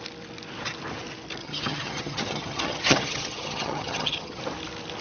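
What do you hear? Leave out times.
Cardboard egg flats being handled and shifted.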